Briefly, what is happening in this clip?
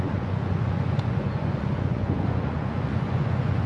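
Steady low engine drone of a large passing ship, with wind and water noise.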